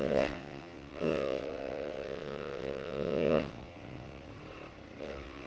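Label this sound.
dirt bike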